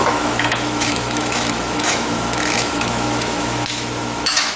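Socket ratchet clicking in short bursts as a motor mount bolt is tightened, over a steady background hum.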